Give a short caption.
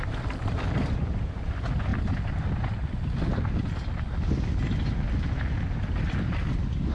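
Mountain bike riding fast down a rocky dirt trail: heavy wind rush on the microphone over a constant clatter and rattle of tyres, chain and suspension on gravel and rocks. Several times a brief high-pitched squeal cuts in, the disc brakes squealing as the rider brakes.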